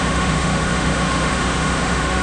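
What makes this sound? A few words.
engine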